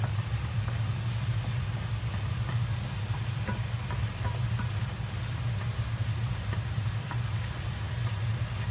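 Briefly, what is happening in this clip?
Sliced mushrooms and onions sizzling as they sauté in a stainless steel frying pan, over a steady low hum.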